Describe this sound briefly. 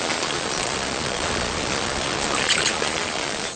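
Water sloshing and swishing as a person wades chest-deep through a pond thick with floating vegetation.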